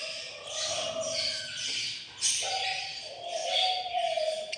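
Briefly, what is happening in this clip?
Budgerigar chicks chirping and chattering in rapid high notes without a break.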